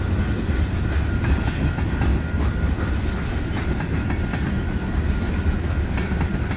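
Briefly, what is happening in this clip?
Manifest freight train's covered hopper and tank cars rolling past close by.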